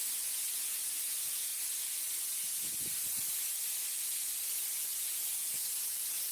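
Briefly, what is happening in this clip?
Airless wall-spray gun hissing steadily as it sprays a coating onto a wall.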